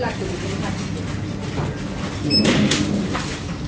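Shop background: faint voices over a steady low hum, with one short rustling noise about two and a half seconds in as fruit is handled.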